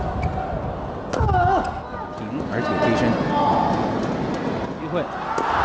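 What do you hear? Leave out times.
Badminton rally on an indoor court: sharp cracks of rackets striking the shuttlecock and squeaks of shoes on the court.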